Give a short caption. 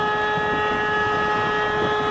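Table-mounted router running at speed with an eighth-inch roundover bit, a steady whine over the noise of the bit cutting into a beech drum shell as the outer bearing edge is rounded over.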